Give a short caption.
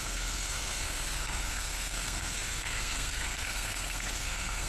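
Stuffed sweet pastries deep-frying in hot oil: a steady sizzle with small crackles and pops.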